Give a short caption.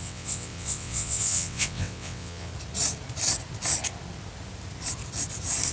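Pencil scratching on paper in a run of short, quick strokes, drawing hair lines, with brief gaps between strokes.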